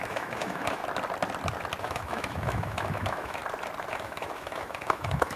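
Audience applauding faintly, a dense patter of hand claps, with a few louder single claps near the end.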